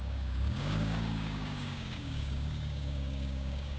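A BMW SUV's engine pulling away from standstill: its pitch rises about a second in, then settles into a steady low drone as the car drives off.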